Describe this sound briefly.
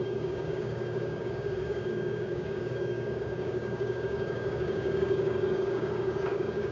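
1974 Whirlpool portable dryer running, its drum turning on the belt, with a steady vibrating hum and a thin high whine. The vibration comes from a bad idler pulley.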